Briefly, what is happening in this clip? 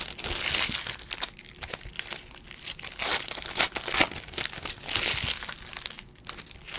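Foil trading-card pack wrappers crinkling and tearing in the hands as packs are ripped open, in a string of short, irregular bursts.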